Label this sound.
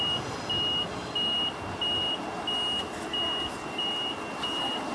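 crossing bell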